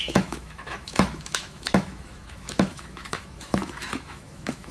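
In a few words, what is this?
cockatoo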